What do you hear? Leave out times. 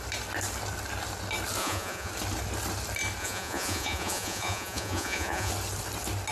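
Wooden spatula stirring a thick mash of jackfruit and coconut paste in a pressure cooker pot, with scattered taps and scrapes against the pot, over a steady low hum.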